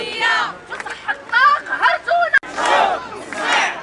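Crowd of protesters shouting slogans together, with an abrupt cut just past halfway.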